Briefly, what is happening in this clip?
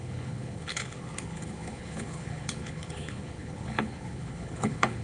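Light metallic clicks and clinks, scattered and irregular, as a coiled steel watch mainspring is handled and rubbed in a cloth.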